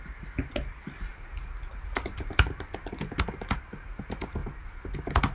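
Typing on a computer keyboard: a run of quick, irregular key clicks that start sparse and grow denser about two seconds in, with a couple of harder keystrokes near the end.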